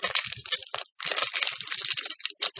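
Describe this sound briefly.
Crinkling and crackling of a small black plastic blind bag being squeezed and worked open by hand, in irregular bursts.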